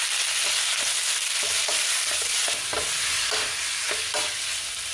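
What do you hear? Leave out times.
Raw chicken pieces tipped into hot oil and garlic in a coated pan, sizzling loudly from the moment they land and easing a little over time. A wooden spatula stirs them, with scattered sharp taps against the pan.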